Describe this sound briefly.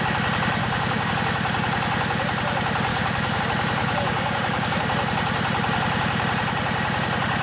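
Engine of an AKL-200L hydraulic drilling rig running steadily, with a fast, even pulsing.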